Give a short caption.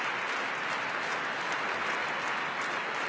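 Large audience applauding steadily in a standing ovation, many hands clapping at once in a dense, unbroken wash.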